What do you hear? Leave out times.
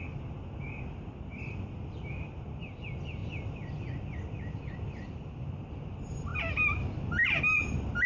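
Young bobwhite quail at eight weeks giving their first calls, not yet the full bob-white whistle.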